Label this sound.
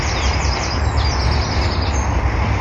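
bird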